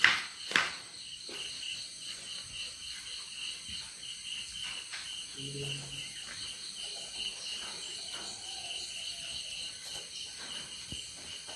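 Crickets chirping in a steady, fast-pulsing chorus, with two sharp knocks about half a second in.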